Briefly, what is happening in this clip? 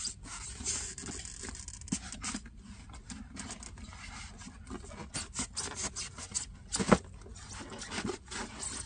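Handling noise from opening a white foam packing box: irregular scraping, rubbing and rustling as the lid is worked loose.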